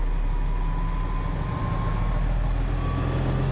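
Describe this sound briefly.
Diesel engine of a Century 5130 heavy wrecker running steadily.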